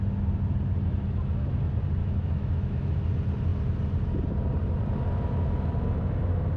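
Utility vehicle's engine running steadily as it drives slowly, a constant low drone with tyre and road noise.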